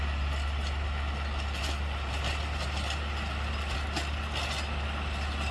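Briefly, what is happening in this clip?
Diesel engine of a compact tractor running steadily as it pulls a rotary tiller through a field, heard as a deep, even hum.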